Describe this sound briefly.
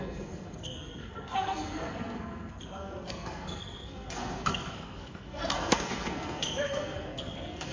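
Badminton rackets hitting the shuttlecock, sharp irregular clicks, with court shoes squeaking on the sports floor and indistinct voices echoing in a large hall.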